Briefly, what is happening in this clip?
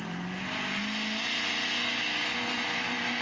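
Diesel pickup trucks at full throttle pulling a weight-transfer sled in a truck pull.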